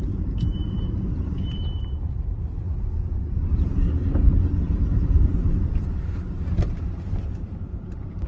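Pickup truck driving on a rough dirt road, heard from inside the cabin as a steady low rumble of engine and tyres. Two short high beeps about a second apart come near the start, and a single click about seven seconds in.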